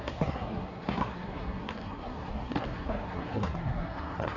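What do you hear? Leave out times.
Kayak paddle strokes dipping and splashing into the water, with water washing along the hull and drips and splashes hitting the deck close to the camera in frequent irregular clicks.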